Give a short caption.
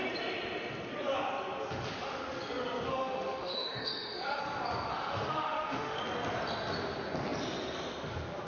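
Basketball game sounds in a large, echoing gym hall: the ball bouncing on the wooden court amid players' and spectators' indistinct voices.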